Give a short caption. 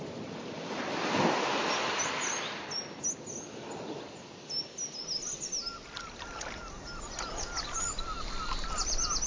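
Small birds singing in the shoreline woods: repeated chirps and short fast trills.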